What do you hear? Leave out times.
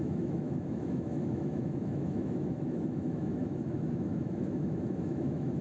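Steady cabin noise of an airliner in flight, heard from inside the cabin at a window seat: an even, unchanging drone of engines and rushing air.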